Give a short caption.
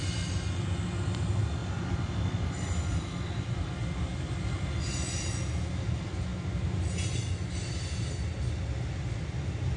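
Amtrak Keystone passenger train, an ACS-64 electric locomotive hauling Amfleet coaches, rolling past with a steady rumble of wheels on rail.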